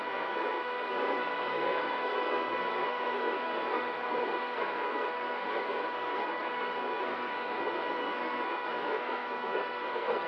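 Electric brushless motor and propeller of an FPV flying wing in flight, heard through its onboard camera: a steady high whine of several held tones over a rush of air noise.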